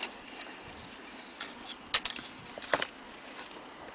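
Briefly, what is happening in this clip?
Irregular clicks and knocks of a vintage column mantel clock's metal and stone parts being handled and turned.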